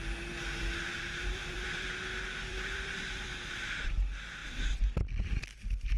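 1997 Ski-Doo 380cc two-stroke snowmobile engine running steadily at speed, its pitch creeping up slightly, with wind rumbling on the camera. About four seconds in the engine note drops away, and a second later comes a cluster of hard thumps and knocks as the sled crashes and the rider flips into the snow.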